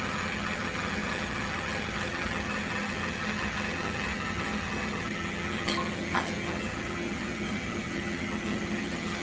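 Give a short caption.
A steady mechanical hum, like an electric motor.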